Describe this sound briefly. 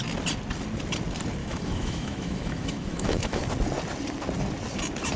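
Steady rush of wind and rolling noise from a bike ridden along a paved park path.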